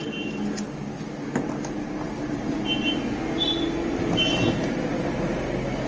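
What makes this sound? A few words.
engine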